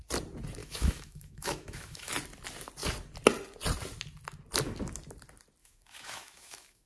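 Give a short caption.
Hands squeezing, pressing and stretching a large lump of glossy slime, giving a dense run of irregular small clicks and crackles.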